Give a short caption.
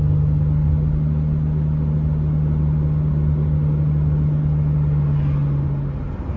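Car engine hum and road rumble heard from inside a car climbing a mountain highway.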